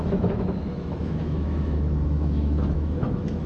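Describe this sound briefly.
Volvo excavator's diesel engine running steadily under hydraulic load, heard from on the machine, while the arm pushes over and rips out citrus trees.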